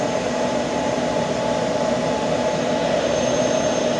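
Steady fan hum and hiss of running equipment. A faint high-pitched whine comes in about three seconds in.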